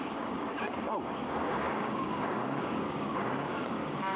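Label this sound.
truck horn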